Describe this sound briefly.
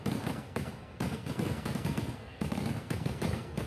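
Kerala vedikettu fireworks.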